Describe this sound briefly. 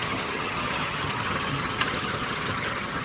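Pig trotters sizzling steadily in a hot pot as chopped seasoning is tipped in on top.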